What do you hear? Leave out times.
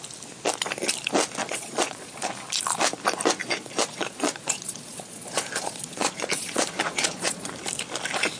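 Close-miked eating sounds: a person chewing and biting a meal of rice, pan-fried gyoza and kimchi, with many irregular sharp crunches and clicks of the mouth.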